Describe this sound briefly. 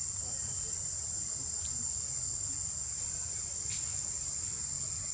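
Insect chorus in the forest: a steady, high-pitched drone that does not change, over a low rumble.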